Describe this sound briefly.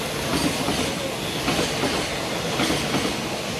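A long freight train of container flat wagons behind a JR Freight EF210 electric locomotive passes at speed. Its wheels clatter continuously over the rail joints in a steady clickety-clack.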